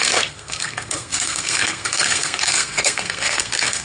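Thin clear plastic snack bag crinkling and rustling in irregular crackles as fingers rummage inside it among small rice crackers.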